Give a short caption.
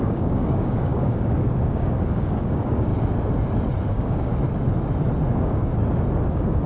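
Space Launch System five-segment solid rocket booster firing in a static test, a loud, steady rushing roar of rocket exhaust.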